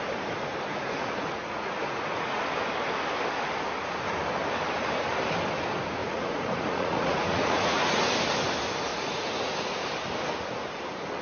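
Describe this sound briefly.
Small waves washing up over a sandy beach among rocks.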